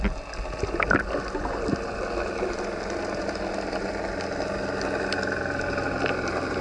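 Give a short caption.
Muffled water noise heard with the camera under the sea surface.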